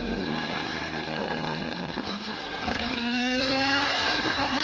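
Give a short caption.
Radical SR3 race car engine heard from the onboard camera, pulling hard on a track lap.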